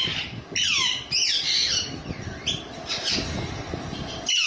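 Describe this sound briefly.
Parakeets squawking.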